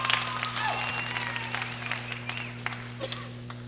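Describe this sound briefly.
Audience applause in an arena.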